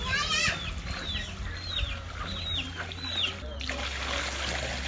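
A bird calls over and over, a short falling call about twice a second, with one louder, higher call near the start. About three and a half seconds in, water starts pouring steadily into a steel wok of broth and vegetables.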